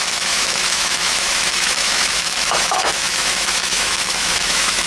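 Chopped onion and ginger garlic paste sizzling in oil on an electric griddle plate, a steady frying hiss. A couple of brief, sharper sounds stand out about three seconds in.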